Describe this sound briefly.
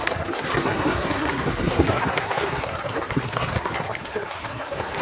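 Fast-flowing, rain-swollen river water rushing and splashing right at the microphone around a swimmer.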